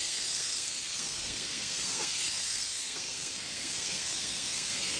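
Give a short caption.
Compressed-air paint spray gun hissing as it sprays paint onto a motorcycle fairing panel, cutting off briefly several times between passes as the trigger is released.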